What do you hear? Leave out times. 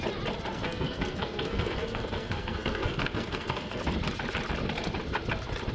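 Mountain bike riding over rough ground: a steady rumble with many quick rattles and clicks from the bike.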